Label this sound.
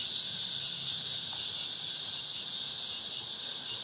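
cicada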